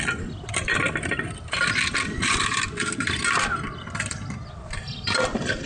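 Hard plastic toy animal figures clattering and clicking against each other and a plastic basket as they are moved about, in irregular bursts of light knocks.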